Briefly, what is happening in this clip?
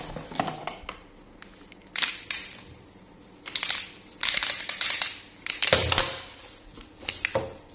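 Handling noise from gloved hands taking a jointed, segmented toy fish out of a cardboard box of toys and flexing it: irregular rustles, scrapes and light clacks.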